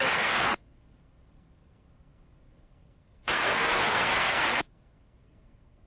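Two loud bursts of radio static from a railroad radio scanner feed: a short one shortly after the start, then a longer one of over a second about three seconds in, each cutting in and out abruptly over a low hiss.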